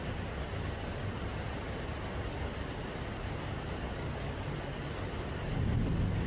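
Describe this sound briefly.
Heavy rain falling steadily, with low rolls of thunder.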